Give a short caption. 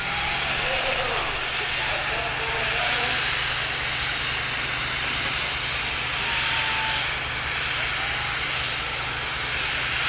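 A fire tender's engine runs steadily at a fixed pitch, driving its water pump.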